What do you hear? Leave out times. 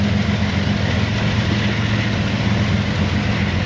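Diesel locomotive engine running steadily under a CSX train.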